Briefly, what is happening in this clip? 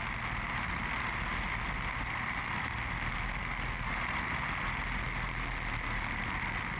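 Racing kart's Briggs & Stratton Animal single-cylinder four-stroke engine running hard at race speed, steady throughout, mixed with the rush of wind over the onboard camera.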